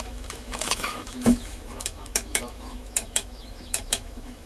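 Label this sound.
joystick buttons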